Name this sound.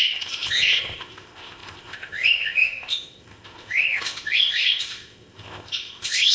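budgie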